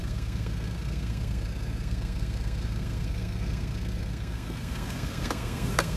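Toyota Land Cruiser 100's V8 engine idling steadily, heard from inside the cabin, with a couple of light knocks near the end.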